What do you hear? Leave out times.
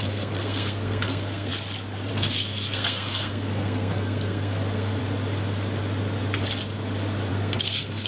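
Water running out through the open drain valve of a FRIMA VarioCookingCenter's metal cooking pan, over a steady low hum.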